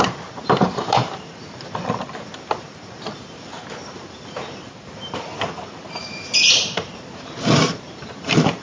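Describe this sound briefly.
Scattered light metal clicks and knocks as parts are handled and fitted into an aluminium motorcycle crankcase half.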